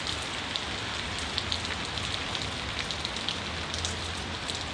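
Steady rain falling, a continuous hiss dotted with many small drop ticks, cutting in suddenly out of silence.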